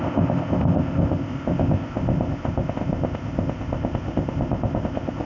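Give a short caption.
Ashford e-Spinner electric spinning wheel running steadily: its small motor and whirling flyer give a quiet, even whir as yarn is spun onto the bobbin.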